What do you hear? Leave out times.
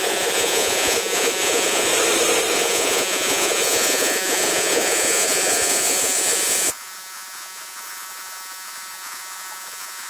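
A 2,300 W abrasive cut-off saw spinning up with a short rising whine and grinding through a steel pipe, over the steady running of a DeWalt DXV23PTA wet/dry vacuum that powers the saw through its tool-linked outlet.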